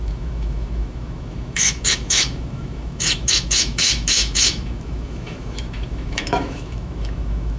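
Aerosol carb and throttle body cleaner squirted through a straw into a lawnmower carburetor's passageways, in about nine short hissing squirts: three, a pause, then six more, flushing the passages to check nothing is clogging them. A short sharp sound follows near the end.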